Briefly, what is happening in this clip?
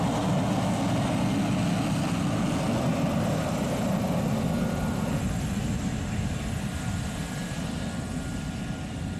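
Pilatus PC-12 NGX single-engine turboprop (Pratt & Whitney PT6E) taxiing past: steady propeller and turbine noise with a high whine that rises.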